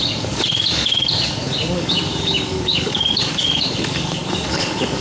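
A high, repeated chirping call, each a quick upward note followed by a short buzzy trill, coming about one and a half times a second over low outdoor background noise.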